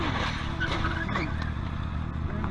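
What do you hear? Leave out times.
Motorcycle engine running at freeway speed over heavy wind and road noise.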